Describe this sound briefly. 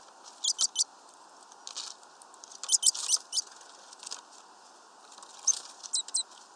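Small birds feeding at a peanut and seed feeder: many irregular sharp clicks and scratches as beaks peck and claws grip the perches and mesh.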